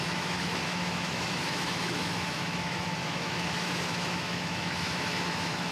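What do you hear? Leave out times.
Boat engine idling steadily, an unchanging hum with a faint higher whine over a hiss.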